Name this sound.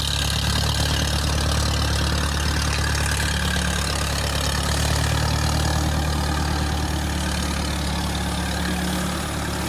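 tractor engine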